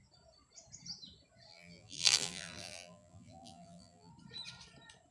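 A plastic ruler lifted and slid off a sheet of paper, a brief rustle of paper about one and a half seconds in. Faint short calls, one a quick falling chirp, sound in the background.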